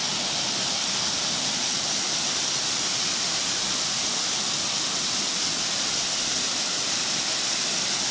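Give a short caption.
Two-tier waterfall pouring over rock ledges, a steady rushing hiss that never changes.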